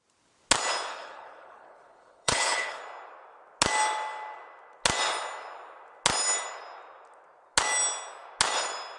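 Seven shots from a Seecamp LWS32 .32 ACP pocket pistol, unevenly paced one to two seconds apart, each met at once by the clang of a steel plate target being hit. Each hit leaves a high metallic ring that fades over a second or more.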